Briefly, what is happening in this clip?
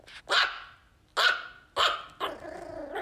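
A tiny maltipoo puppy yapping: four short, high-pitched yips with a lower, drawn-out growl between the third and fourth. It is barking because it is stuck on the couch and cannot get down.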